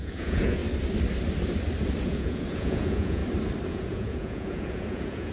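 Sea surf breaking and washing up the beach, with a surge about half a second in as a wave crashes, then easing off. Wind buffets the microphone, adding a low rumble.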